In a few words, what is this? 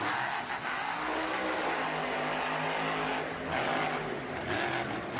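monster truck engine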